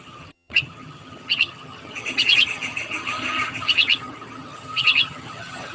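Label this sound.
myna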